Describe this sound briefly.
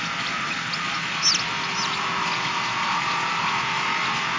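Baby chicks peeping.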